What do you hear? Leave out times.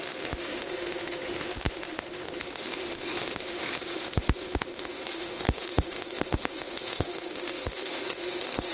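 Shielded metal arc (stick) welding arc burning steadily, with a continuous crackle and many sharp pops, over a steady hum. The arc is laying the final cap pass of a vertical-up 3G test plate, electrode positive at about 110 amps.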